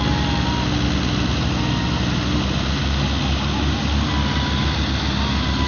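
Diesel engines of Belarus tractors running hard under heavy load, with a steady low rapid pulsing, as they strain to pull a loaded trolley stuck in mud.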